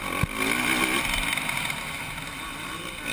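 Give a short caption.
Motocross bike engine heard from the rider's helmet camera at racing speed, its pitch rising and falling again and again as the throttle is worked through corners and straights.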